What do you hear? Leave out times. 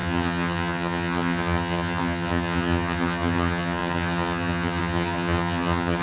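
Steady rush of water pouring from a dam spillway gate and running as fast current through the river below, an even roar that does not change.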